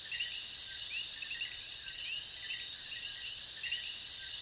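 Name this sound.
insects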